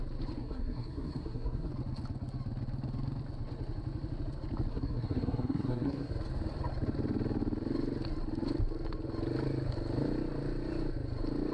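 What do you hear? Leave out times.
Small single-cylinder four-stroke dual-sport motorcycle engine pulling at low speed along a rocky trail, its pitch rising and falling with the throttle.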